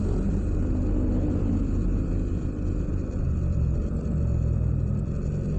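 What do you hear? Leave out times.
Yamaha Aerox 155 scooter's single-cylinder four-stroke engine running under way, its pitch rising and falling again and again as the throttle is opened and eased through the ride.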